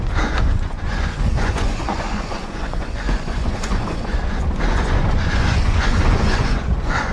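Downhill mountain bike ridden fast down a dry dirt trail: a steady rumble of tyres and wind on the microphone, with the bike's frame, chain and parts rattling and clicking over the bumps.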